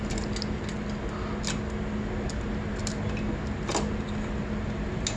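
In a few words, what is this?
cam chain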